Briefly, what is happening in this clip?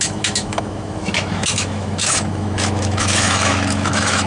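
Ratchet strap being cranked tight around a sailboat's old diesel engine: quick runs of sharp ratchet clicks with pauses between, over a steady low hum.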